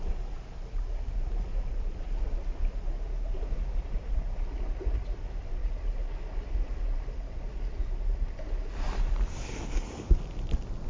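A steady low outdoor rumble, then, about eight and a half seconds in, rustling footsteps in the dry grass right beside the camera.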